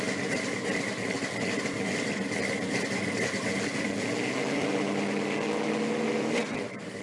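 A car engine running loud and revving, with a steady high whine above it, cutting off suddenly near the end.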